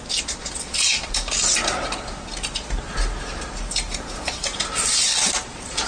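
Protective film being peeled off a small acrylic install template: crackling, rasping peels and small plastic clicks in the hands, with a longer peel about four and a half seconds in.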